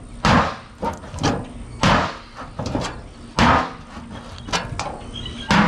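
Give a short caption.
APOC Trench Bowie knife stabbed point-first, again and again, into a thin steel panel (about 18-gauge, like a car hood) resting on a wooden stump: a series of sharp metallic strikes at uneven intervals, about six hard ones.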